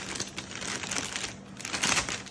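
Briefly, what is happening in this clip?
Plastic bag crinkling and rustling in irregular handfuls as it is pulled off a robot vacuum.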